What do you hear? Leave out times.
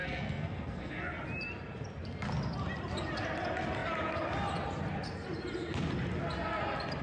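Volleyball rally heard from the stands of a large hall: several sharp smacks of the ball being served, passed and hit, over steady crowd chatter and shouts.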